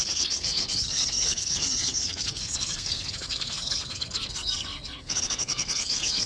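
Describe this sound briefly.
Bird-lure recording of Eurasian tree sparrows fighting, their agitated chattering mixed with other small birds' calls.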